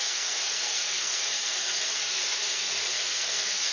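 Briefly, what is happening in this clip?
Plasma cutter torch cutting 3 mm steel plate at a low 15 amps: a loud, steady hiss of the air and arc that starts abruptly as the arc strikes. The machine is a cheap 40-amp high-frequency-start plasma cutter.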